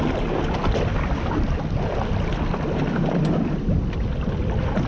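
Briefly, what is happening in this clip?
Steady low rumble aboard a fishing boat on the water, with wind buffeting the microphone and a few short knocks.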